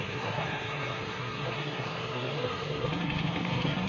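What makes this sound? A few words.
engine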